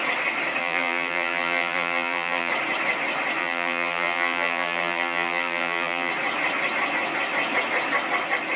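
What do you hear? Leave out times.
Machine spindle driving a combination valve-guide cutter down over a new valve guide in an iron Pontiac 455 cylinder head. The cutter trims the top of the guide and cuts its outside diameter to 0.500 in to take a Viton seal, with a steady grinding cut.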